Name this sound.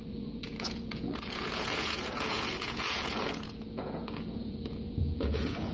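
handling noise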